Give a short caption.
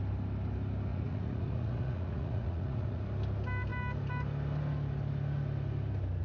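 ATV engine running at low speed.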